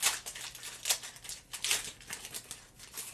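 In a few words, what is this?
foil wrapper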